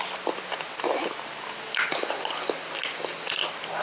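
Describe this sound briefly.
Close-up eating sounds: chewing with irregular small clicks and scrapes of a metal fork picking food out of a plastic container.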